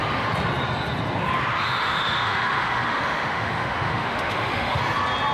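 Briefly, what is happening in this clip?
Indoor volleyball match: a steady murmur of crowd and player voices, with the thuds of the ball being hit and short, high squeaks of athletic shoes on the court floor recurring throughout.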